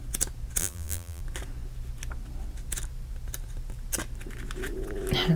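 Pages of a small paper guidebook being leafed through by hand: a scatter of light, sharp paper ticks and rustles as the leaves are turned.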